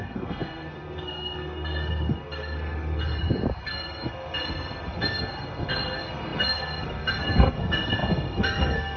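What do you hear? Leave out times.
Metrolink bi-level commuter train arriving at the platform and slowing to a stop.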